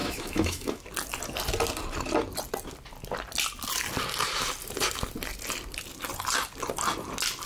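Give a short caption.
Close-up crunching bites and chewing of crispy seasoned fried chicken, a dense run of sharp crackles from the breading.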